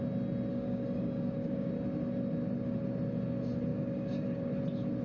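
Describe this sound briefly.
Steady drone of a Boeing 929 jetfoil under way: its gas turbines and waterjet pumps run evenly, with several steady hum tones over a rushing noise and a few faint ticks.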